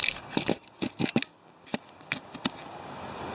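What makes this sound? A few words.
butane torch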